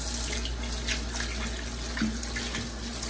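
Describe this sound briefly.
Kitchen faucet running steadily into a stainless steel sink as hands are washed under the stream.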